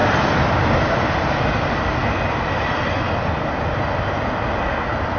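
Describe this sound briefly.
Intermodal freight train rolling by on the main line, its wheels on the rail making a steady rumble.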